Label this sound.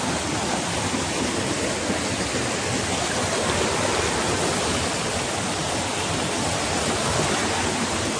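stream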